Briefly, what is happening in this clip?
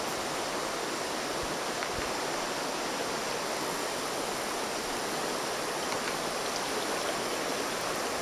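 Steady rush of river water running over rocks and riffles.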